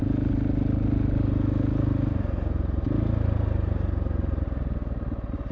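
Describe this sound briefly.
Husqvarna 701 Enduro LR's single-cylinder engine running under light throttle as the motorcycle is ridden slowly over rough, rocky ground.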